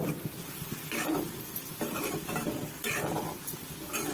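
Metal spatula scraping against a metal kadai as brinjal wedges are stirred in hot oil, with a light sizzle underneath. About four scraping strokes come a second or so apart.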